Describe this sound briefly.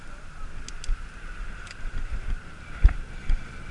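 Riding noise from a moving hybrid bicycle: wind buffeting the camera microphone with low rumbling thumps, a faint steady hum, and scattered sharp clicks and rattles from the bike.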